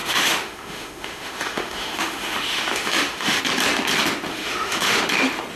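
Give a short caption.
Wrapping paper crinkling and tearing as an Irish Soft Coated Wheaten Terrier rips at a present with its teeth: irregular crackling with several louder rips.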